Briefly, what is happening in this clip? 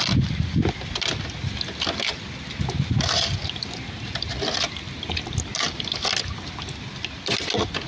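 Water sloshing and splashing in a shallow tub, in irregular short bursts.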